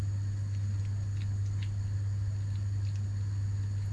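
A steady low hum, the loudest sound, with a thin stream of water trickling from a plastic bottle into a mixing bowl of tempura flour beneath it.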